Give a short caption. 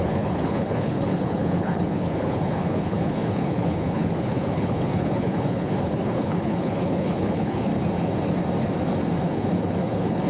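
Cabin noise of an Airbus A321 climbing after takeoff, heard from a window seat over the wing: a steady, loud rush of jet engine and airflow noise with a few faint steady tones in it.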